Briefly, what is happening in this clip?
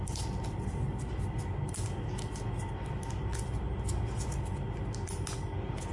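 Fingernails picking and prying at a clear plastic protective cover on a smartwatch, giving scattered small clicks and scratches at irregular moments over a steady low background hum.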